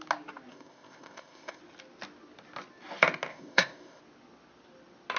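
Hard clear plastic packaging clicking and crackling as a model locomotive is worked out of its plastic cradle, with a louder cluster of clicks about three to three and a half seconds in.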